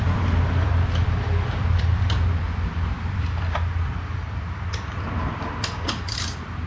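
Light metallic clicks and taps of a spanner working a turbo oil feed fitting tight, scattered at first and coming closer together near the end, over a steady low hum.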